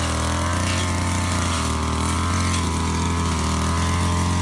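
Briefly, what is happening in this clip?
Ogawa two-stroke brush cutter running at high revs, its pitch wavering up and down as the blade cuts through thick grass and brush.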